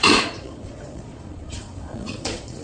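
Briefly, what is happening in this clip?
Spoons and chopsticks clinking against ceramic bowls while eating noodles.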